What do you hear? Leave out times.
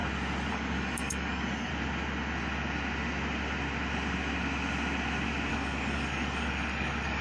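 Kobelco SK200 hydraulic excavator's diesel engine running while it digs soil.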